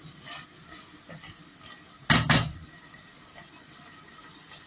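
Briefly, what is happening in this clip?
Wooden spoon stirring a curry in a stainless-steel pot, with soft scrapes and small knocks against the pot over a faint sizzle.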